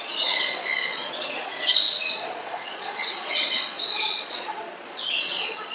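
Birds chirping, a series of short high calls coming and going.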